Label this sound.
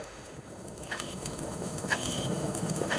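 birds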